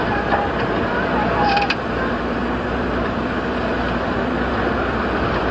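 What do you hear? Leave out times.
Steady outdoor hiss and rumble with a low hum underneath and faint voices of spectators, as picked up by an old video camera's microphone.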